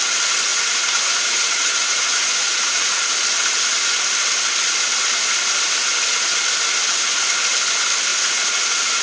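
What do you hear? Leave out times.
Small mountain waterfall pouring over granite boulders into a pool: steady, unbroken rushing water with a hissing, high-weighted sound.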